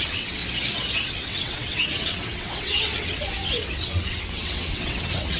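Many small cage birds chirping at once, a dense, overlapping chatter of short high chirps.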